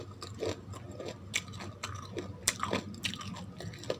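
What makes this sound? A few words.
chewing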